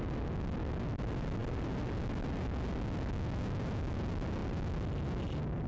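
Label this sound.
motorcycle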